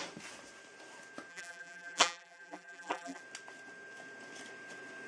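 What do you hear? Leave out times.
Scattered plastic clicks and knocks as a Panasonic EY6450 cordless drill's clamshell housing is pulled apart and its motor and gearbox assembly handled and set against the wooden floor, with a few sharper knocks in between. A faint steady high tone runs underneath.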